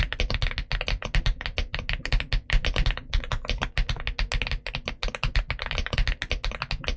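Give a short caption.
Typing on an Aula F75 Pro mechanical keyboard fitted with Leobog Reaper linear switches.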